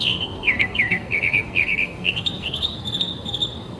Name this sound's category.
Soundscapes > Nature